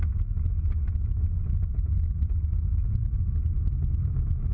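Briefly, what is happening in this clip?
Car engine heard from inside the cabin while driving, a steady low drone that shifts up and down in pitch with the throttle.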